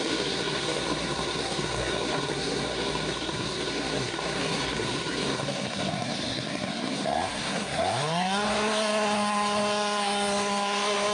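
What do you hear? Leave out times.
Two-stroke chainsaw cutting through wooden bridge piles.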